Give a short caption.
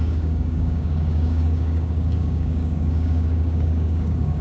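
A ferry's engines running under way with a steady low drone.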